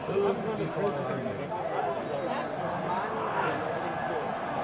berlin, ohlauer straße: fanmeile - the city, the country & me: germany - spain 0:1 - spain wins european championship after 44-year wait
the city, the country & me: june 29, 2008